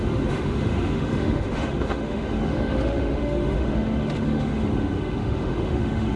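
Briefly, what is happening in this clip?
Road and engine noise heard from inside a moving car.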